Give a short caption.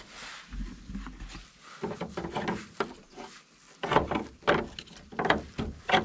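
Old weathered wooden door knocking and rattling in its frame as it is pushed and tugged by its iron hasp, held shut by a lock.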